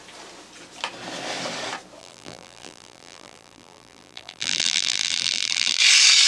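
A 1:48 TT gearmotor driving a 3D-printed plastic tank-tread unit, switching on abruptly about four and a half seconds in and running steadily with the whir of its gears and clatter of the track links. Before that, faint clicks and rustling as the test leads are handled.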